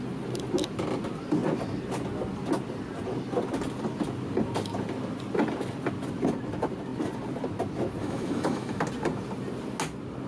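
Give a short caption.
Hands fitting a rubber cover and plastic trim inside a Honda Airblade 150 scooter's under-seat compartment, making irregular sharp clicks and knocks.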